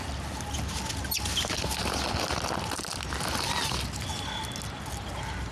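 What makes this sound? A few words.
animal calls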